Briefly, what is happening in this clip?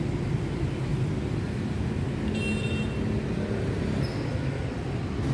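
Steady city street traffic, mostly motorbike and scooter engines running and passing.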